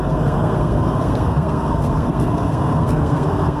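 Steady road noise inside a motorhome's cabin as it cruises on the highway: a low drone of engine and tyres with a hiss above it.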